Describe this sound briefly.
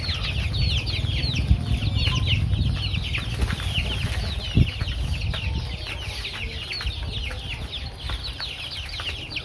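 Many young chicks peeping without pause while they peck at feed.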